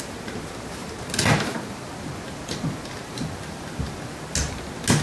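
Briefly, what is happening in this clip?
Lego Technic plastic parts clicking and snapping as they are pressed together and onto the remote by hand: scattered light clicks.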